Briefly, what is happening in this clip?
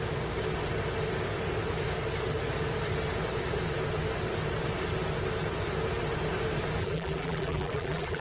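Steady low background hum with a faint constant tone and no distinct events: room tone.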